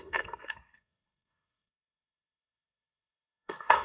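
Mostly dead silence, with a few faint clicks in the first second and a short sound just before the end.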